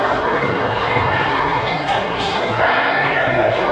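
A basketball bouncing on a gym floor amid a crowd's voices, with a few sharp knocks and short squeals during play.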